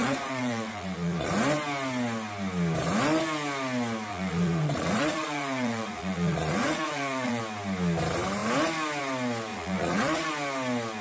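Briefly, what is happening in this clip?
Suzuki RG500 Gamma's square-four two-stroke engine being blipped on the throttle while stationary.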